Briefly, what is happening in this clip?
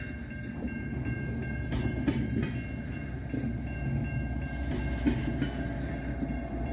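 A long CN freight train's cars rolling past, wheels clicking over the rail joints, with a steady high-pitched ringing of steel wheels on rail.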